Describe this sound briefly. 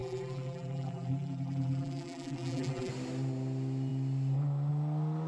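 Supercharged 3.6-litre Pentastar V6 of a Dodge Challenger running on a chassis dyno, engine speed climbing slowly under load.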